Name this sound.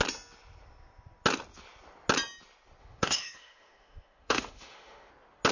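gunshot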